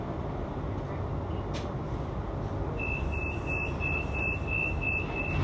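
Inside a light-rail tram standing at a stop: a steady low hum, then from about halfway a single high beep pulsing about three times a second for some three seconds, the door-closing warning. It ends in a loud thump as the doors shut.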